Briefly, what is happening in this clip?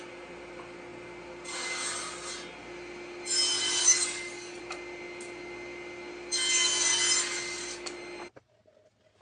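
Table saw running with a steady hum, with a run of light wooden knocks.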